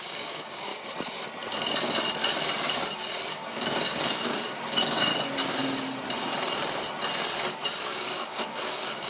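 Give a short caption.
Wood-lathe turning tool cutting into a large spinning wooden blank: a loud, hissing scrape of steel on wood, broken by many short pauses as the tool eases off the cut.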